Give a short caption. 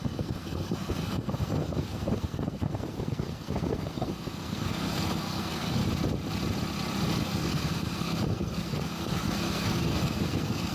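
Motorbike riding at a steady speed: engine running and road noise, with wind rushing over the microphone.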